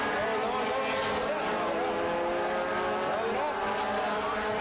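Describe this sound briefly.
An engine droning steadily, its pitch slowly rising and falling.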